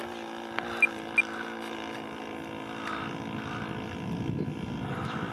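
Internal-combustion engine and propeller of a Hangar 9 P-47 Thunderbolt radio-controlled model in flight, a steady drone.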